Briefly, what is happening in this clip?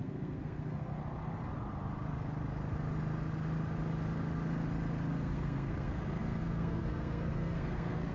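Yamaha SR500 single-cylinder motorcycle engine: a few scattered clicks first.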